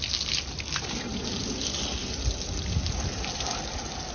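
Water from a small garden hose spraying and splashing steadily on a car's rear bodywork, rinsing off shampoo.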